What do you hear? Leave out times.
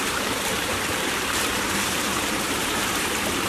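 Ditch water flowing steadily through a beaver-clogged drainage culvert.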